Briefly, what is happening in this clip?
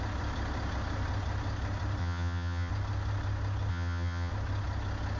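Nissan Diesel KG48U truck crane's 12.5 L Nissan PF6TB turbocharged intercooled diesel engine running steadily as the crane is driven, a deep low drone throughout.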